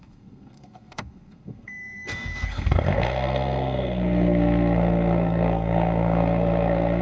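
Fiat 500 Abarth's turbocharged four-cylinder engine, heard at the exhaust, cranking and catching between two and three seconds in, its revs flaring briefly before settling into a steady idle. A short high beep sounds just before the start.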